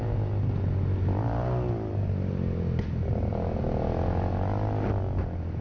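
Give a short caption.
Single-cylinder four-stroke ATV engine running steadily while riding, its pitch rising and falling with the throttle. Scattered knocks and rattles come from the machine bouncing over the rough trail.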